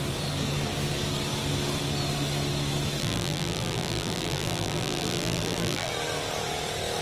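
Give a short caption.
Airliner jet engines running.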